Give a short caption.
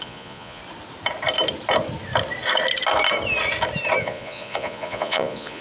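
Irregular metallic clicks, taps and short scrapes from a hand handling the steel chassis of a mobile sawbench.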